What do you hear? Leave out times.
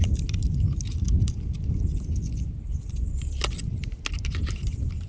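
Irregular small clicks and rattles of a LiPo battery and its plug leads being handled and pushed into the chassis of an HPI Jumpshot Flux RC car, over a steady low rumble.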